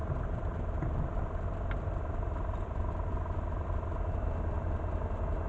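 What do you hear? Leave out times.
Steady electrical hum and whine in a light aircraft's cockpit from the electric fuel boost pump and avionics, with the engine not yet started.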